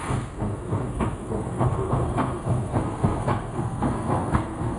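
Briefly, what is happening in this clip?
L-class 2-10-0 freight steam locomotive pulling away: steam hissing from the cylinder area.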